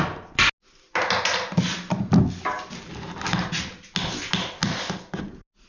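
Hammer and nail-puller knocking on old wooden baseboards as they are pried off: a run of sharp knocks several a second, cut off abruptly about half a second in, then more irregular knocks and taps that stop suddenly near the end.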